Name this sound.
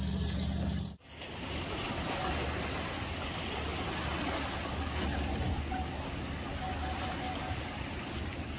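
engine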